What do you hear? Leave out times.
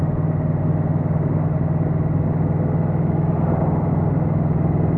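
Yamaha Venture touring motorcycle's V4 engine on its stock mufflers, cruising under steady wind and road noise.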